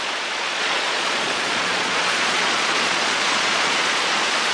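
Ocean surf breaking and washing up a sandy beach: a steady rushing noise that grows a little louder about a second in.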